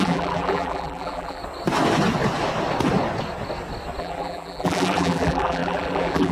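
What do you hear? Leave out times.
Bright Star 'Road Rage' 72-shot consumer fireworks cake firing shot after shot.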